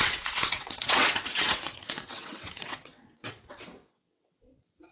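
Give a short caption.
Foil wrapper of a Panini Prizm trading card pack being torn open and crinkled.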